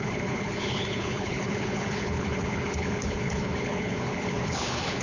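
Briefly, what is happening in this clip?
A vehicle engine idling steadily.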